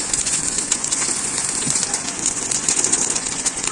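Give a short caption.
Water spraying from a garden hose and pattering onto dirt ground and a wire pigeon cage: a steady high hiss with fine crackle.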